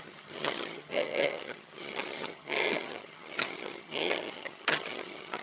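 A hiker breathing hard from the exertion of a steep uphill climb, a loud breath about every second and a half. Short sharp footsteps on rock and gravel fall between the breaths.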